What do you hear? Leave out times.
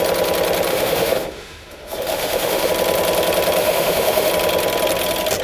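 Sailrite Ultrafeed walking-foot sewing machine stitching a zipper onto vinyl mesh fabric.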